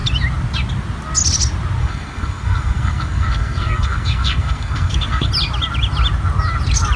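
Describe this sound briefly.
Several birds chirping and singing.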